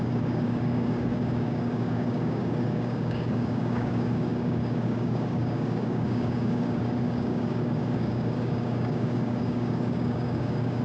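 Steady electrical hum: a constant low drone with a faint high whine above it, holding level throughout, with only a couple of faint ticks about three seconds in.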